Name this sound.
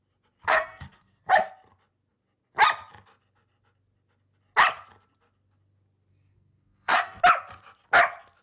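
dog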